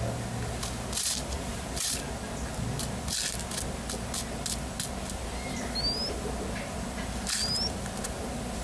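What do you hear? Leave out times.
Ground dove pecking at cracked corn and bread on a magazine page: irregular sharp taps of its bill on the paper, sometimes in quick pairs or triplets.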